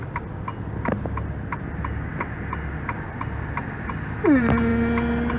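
Car turn-signal indicator clicking steadily, a little under three ticks a second, over the low hum of the idling engine. Near the end a held tone starts, dipping slightly in pitch and then holding steady.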